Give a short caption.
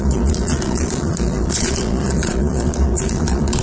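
Small plastic packaging and accessories being handled: soft crinkling with many short, scattered crackles and light clicks.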